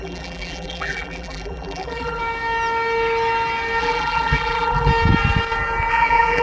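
Electric locomotive horn sounding one long steady blast from about two seconds in, as the train approaches at speed; before it, only birds chirping. A few low thumps around four and a half to five and a half seconds in.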